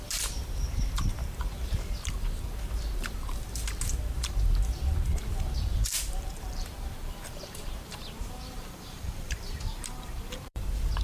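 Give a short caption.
A person eating by hand: chewing, smacking and biting, heard as many short sharp clicks.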